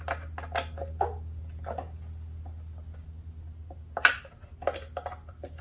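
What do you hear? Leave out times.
Irregular small clicks and knocks of a hand wrench turning and seating the screws of a Onewheel Pint's controller cover, snugging them down by hand, over a steady low hum.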